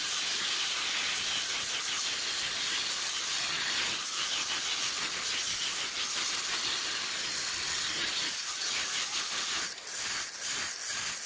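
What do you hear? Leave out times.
Angle grinder with a cutoff wheel cutting through quarter-inch A36 steel plate: a loud, steady high whine and grinding hiss. The cut breaks off briefly several times, and each time the grinder spins back up with a rising whine.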